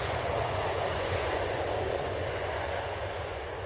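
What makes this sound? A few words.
jet engine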